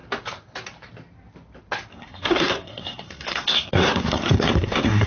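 Small plastic and metal items being handled: light clicks and rattles, with a louder rustling, knocking stretch about three and a half seconds in.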